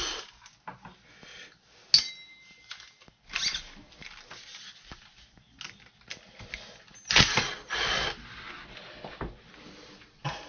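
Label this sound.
cordless drill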